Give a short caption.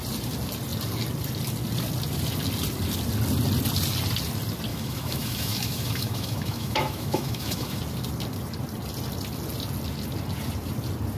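Water from a hose running and splashing inside a packaged rooftop air-conditioning unit as it is washed down, with a few knocks.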